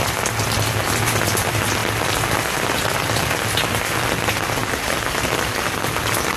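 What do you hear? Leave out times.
Steady rain falling on garden plants and the ground: a constant patter of many small droplets ticking.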